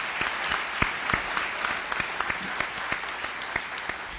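Audience applauding: dense clapping that tapers off near the end.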